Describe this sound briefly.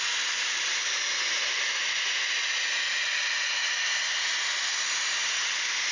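Corded electric drill running steadily at full speed, spinning a bent nail that stirs paint in a plastic bucket.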